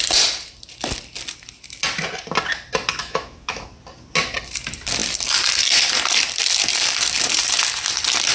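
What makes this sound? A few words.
card packaging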